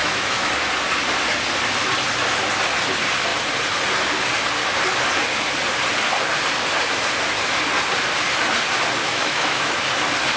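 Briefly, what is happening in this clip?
Aquarium aeration: a dense stream of air bubbles rising through the tank water, making a steady, even rushing hiss.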